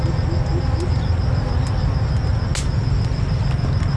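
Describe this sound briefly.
Bees buzzing steadily around their exposed comb on a branch, over a steady, pulsing high-pitched insect trill. A few sharp clicks or snaps of twigs being handled come through.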